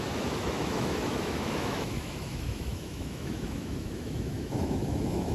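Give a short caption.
Heavy hurricane-swell surf breaking and washing in, with wind buffeting the microphone. The sound changes abruptly a few times.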